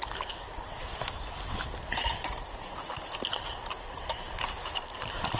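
A low steady rumble with scattered light clicks and faint water sounds while a hooked mirror carp is played on a spinning rod and reel.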